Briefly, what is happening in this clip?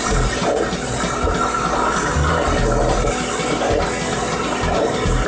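Wooden spoon stirring a thin coconut-milk mixture in a stainless steel saucepan: liquid swishing and sloshing with each stroke.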